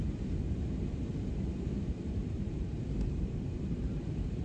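Airliner's jet engines and taxiing rumble heard from inside the cabin: a steady, loud low rumble as the plane rolls along the taxiway.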